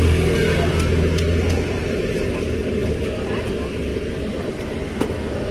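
Low rumble of a passing motor vehicle, easing about one and a half seconds in, with a few light clicks of chopsticks and a wire noodle strainer at the pot.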